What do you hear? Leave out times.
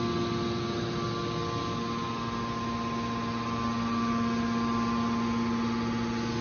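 Hydraulic power unit of a horizontal scrap steel baler, an electric motor driving the hydraulic pump, running with a steady hum and whine.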